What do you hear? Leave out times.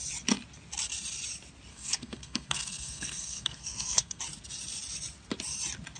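Small knife carving thin curls off a block of dry, powdery soap: a quick run of crisp, crunchy scrapes, one stroke after another, as the soap shaves and crumbles.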